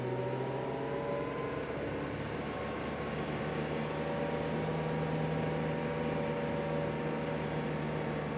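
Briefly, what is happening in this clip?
Safari game-drive vehicle's engine running as it drives along. The engine note is steady, with slight rises and falls in pitch.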